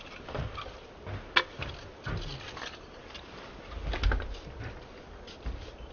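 Handling noise of a tarp being pulled and adjusted over a smoker frame: scattered rustles, light knocks and clicks, the sharpest click about one and a half seconds in.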